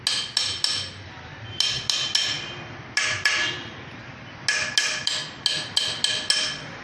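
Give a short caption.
Hammer tapping the rear crankshaft oil seal of a Mahindra Scorpio mHawk engine into its housing at the flywheel end, metal on metal.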